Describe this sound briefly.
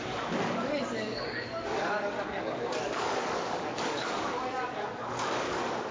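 Voices chattering in an echoing hall.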